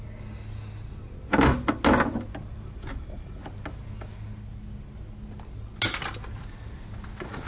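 Knocks and clatter of a landing net and a catfish being handled against an aluminum boat: two loud knocks about one and a half seconds in, a sharp one about five and a half seconds in, and small clicks between them over a low steady hum.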